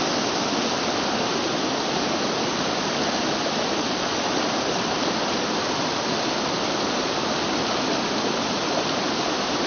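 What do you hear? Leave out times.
Rushing mountain stream tumbling over boulders in white-water rapids, a steady, unbroken rush of water.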